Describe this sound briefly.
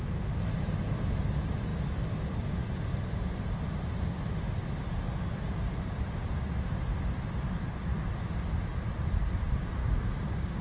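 Steady low rumble of outdoor noise, heaviest in the bass and without any clear engine tone.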